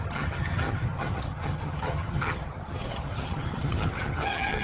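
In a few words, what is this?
rooster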